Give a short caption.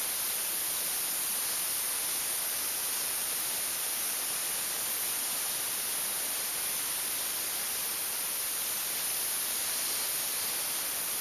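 Dry-ice blasting gun spraying into an engine bay: a loud, steady hiss of the compressed-air jet carrying dry-ice pellets, unbroken throughout.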